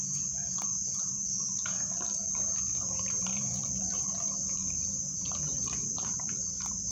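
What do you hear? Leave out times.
Crickets chirring in a steady, high-pitched drone, with a low hum underneath. Now and then a short sharp click or crunch from a pit bull puppy chewing raw meaty food from its steel bowl.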